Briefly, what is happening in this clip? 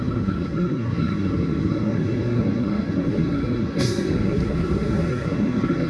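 Škoda EJ675 double-deck electric train approaching and passing on the adjacent track.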